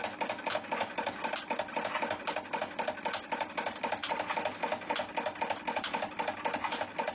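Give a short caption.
Wilesco D20 model steam engine running steadily and driving a belt-driven EKT model workshop machine: a rapid, even mechanical clatter.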